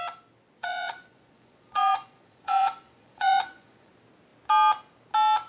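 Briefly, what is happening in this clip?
DTMF touch tones from a TS22 lineman's buttset being dialed with its amplifier on: eleven short two-tone beeps, one per key press, in an uneven rhythm, the first two softer than the rest.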